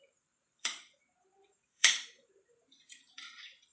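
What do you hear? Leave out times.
A metal fork and spoon clinking and scraping on a plate as grilled chicken is cut. Two sharp clinks.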